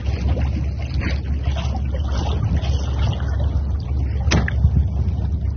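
Wind buffeting the microphone as a steady low rumble, with faint small splashes and ticks of water around the board. One sharper knock comes about two-thirds of the way through.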